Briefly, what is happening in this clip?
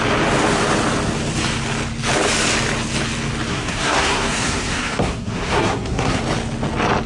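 A large sponge squeezed and pressed by rubber-gloved hands in thick laundry-detergent suds.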